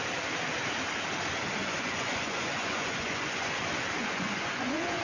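Strong typhoon wind rushing steadily outside an open window, with light rain, an even hiss with no let-up.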